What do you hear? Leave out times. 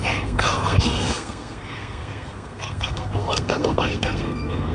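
Soft whispering in short hushed phrases.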